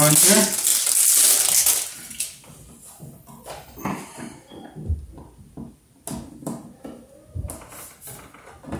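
An outlet cover plate is handled and set onto a duplex wall outlet with one sharp click, followed by rustling. A screwdriver then turns the plate's screw with faint scattered scrapes and ticks.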